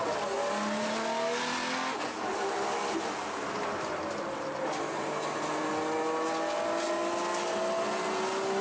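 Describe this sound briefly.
Nissan Skyline R32 GTS-T's turbocharged straight-six (RB20DET), heard from inside the cabin, driven hard around a circuit. The engine pitch climbs steadily through each gear, drops at each shift, and falls away under braking before climbing again.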